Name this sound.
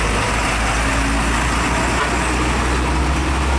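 truck engine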